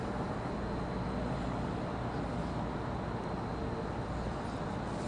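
Steady vehicle or traffic noise: an even, low rumble with no distinct events.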